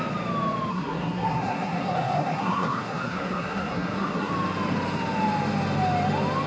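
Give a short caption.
An emergency-vehicle siren wailing.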